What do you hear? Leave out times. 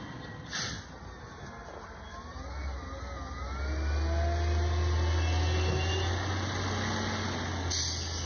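Diesel engines of garbage trucks running on the street.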